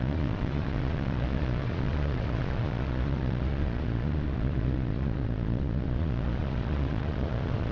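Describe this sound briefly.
Vehicle driving on a highway: a steady engine drone under heavy road and wind noise.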